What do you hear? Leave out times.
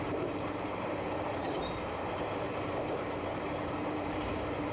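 Kanto Railway Joso Line diesel railcar heard from inside while running steadily: engine drone with a low, steady hum, and the wheels rolling on the rails.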